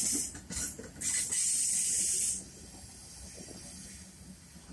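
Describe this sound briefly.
Freight train passing close at speed behind a GE AC44C6M lead locomotive and a string of trailing diesel units.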